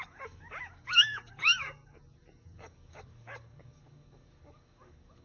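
One-week-old puppy whimpering: a quick run of high-pitched squeaks, each rising then falling in pitch, loudest just over a second in, then only faint squeaks and clicks.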